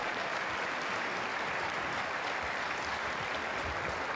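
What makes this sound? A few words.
crowd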